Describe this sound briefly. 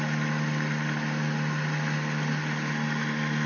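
Small motorboat's outboard engine running at a steady cruising speed, a constant drone heard from the kayak it is towing.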